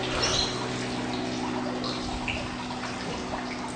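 Water splashing and dripping, with a few brief splashes, over a steady low hum.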